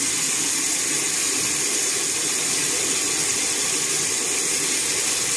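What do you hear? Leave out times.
Mixer tap running hot water in a steady stream into the sink basin.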